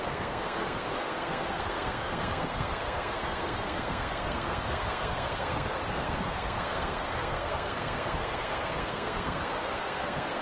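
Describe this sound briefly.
Falling water of a 120-metre waterfall, loud and unbroken, with wind buffeting the microphone.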